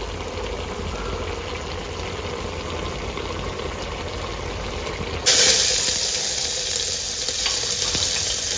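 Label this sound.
frying oil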